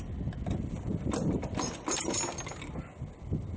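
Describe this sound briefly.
Cast-iron cylinder head of a Chevy 283 small-block being worked loose and lifted off the block: knocks, scrapes and clanks of metal.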